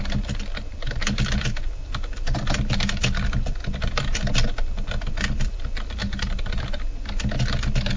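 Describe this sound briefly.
Fast, continuous typing on a computer keyboard at around 50 to 56 words a minute, a dense run of irregular key clicks, over a steady low hum.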